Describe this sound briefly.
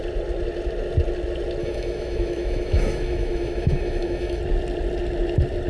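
Underwater sound from a scuba diver's head-mounted camera in an aquarium tank.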